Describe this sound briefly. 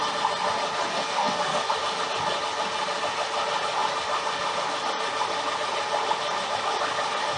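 Metal lathe running while a twist drill held in the tailstock cuts into a spinning metal blank: a steady machine whir with a few even tones over the cutting noise.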